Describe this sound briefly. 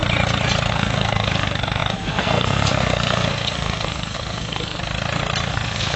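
Miniature tractor's engine sound running steadily at a low, even pitch while it pulls a cultivator through sand, dipping briefly a few times.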